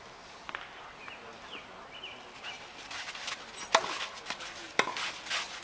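Tennis ball struck by rackets during a rally: two sharp hits about a second apart, roughly four and five seconds in, with shoes scuffing on the court around them.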